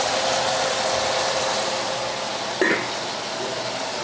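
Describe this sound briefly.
Steady rushing kitchen noise.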